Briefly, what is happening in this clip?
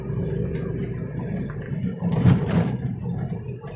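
Car cabin noise while driving: a steady low rumble of engine and road.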